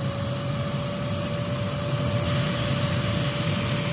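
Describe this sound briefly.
Hoover Z400 upright vacuum cleaner's motor finishing its spin-up after being switched on.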